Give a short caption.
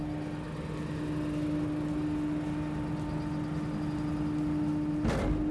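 Rear-loading garbage truck running its packer: the engine and hydraulic pump hold a steady whine while the packer blade sweeps and compacts the trash in the hopper.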